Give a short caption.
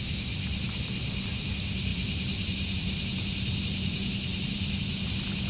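Steady outdoor background: a continuous high-pitched insect chorus, with a low steady hum beneath it.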